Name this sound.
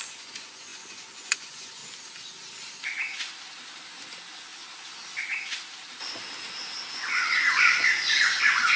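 birds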